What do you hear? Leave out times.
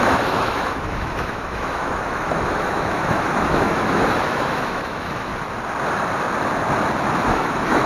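Sea swell surging up and washing over a rocky shore.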